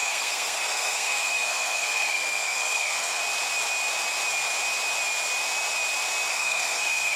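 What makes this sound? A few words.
band saw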